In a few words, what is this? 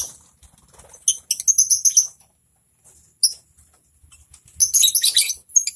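lovebird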